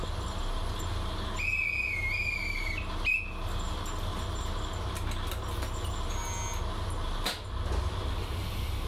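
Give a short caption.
KiHa 20 diesel railcar's engine running with a steady low rumble as the railcar pulls away from the station, heard from inside the car.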